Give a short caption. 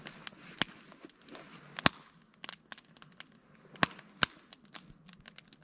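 Wood fire burning in upright split-log blocks, crackling with irregular sharp snaps and pops.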